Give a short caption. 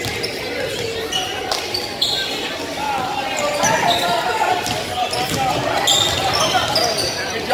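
A basketball being dribbled on a hardwood gym floor during play, with indistinct shouts and voices from players and spectators echoing in the large gym.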